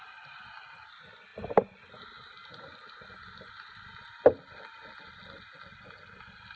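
Handling noise from a hollow plastic Deadpool-head popcorn bucket being turned in the hand, with two sharp knocks, about two seconds and four and a half seconds in. A steady high-pitched background tone runs underneath and cuts off suddenly near the end.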